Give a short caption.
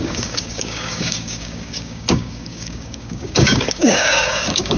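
Socket ratchet clicking as the rusty 14 mm (9/16-inch) rear leaf spring bolt on a golf cart is worked loose.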